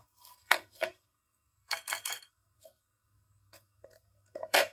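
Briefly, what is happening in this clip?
A metal spoon scraping and knocking against a Moulinex food processor's plastic bowl as ground sardine paste is emptied out.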